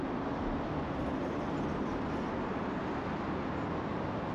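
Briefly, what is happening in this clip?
Road traffic on a multi-lane street: a steady wash of tyre and engine noise that swells and fades as cars drive past.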